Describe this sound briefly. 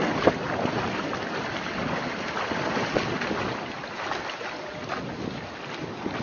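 Footsteps splashing through shallow river water as a man wades across, growing fainter as he moves away, with wind noise on the microphone.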